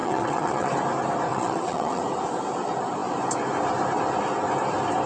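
Steady engine hum and road noise heard from inside a truck cab while driving along a highway.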